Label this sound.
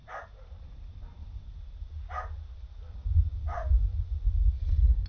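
dog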